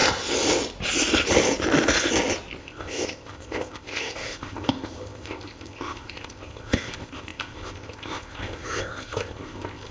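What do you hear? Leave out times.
Several people slurping jjajangmyeon and jjamppong noodles and chewing, in irregular bursts.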